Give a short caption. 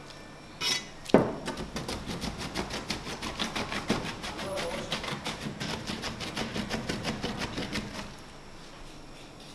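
Knife slicing red onions against a plastic cutting board.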